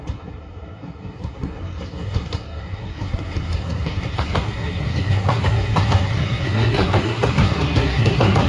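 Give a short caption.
Marine Liner rapid electric train with 223-series cars passing close by, wheels clacking over rail joints over a steady rumble.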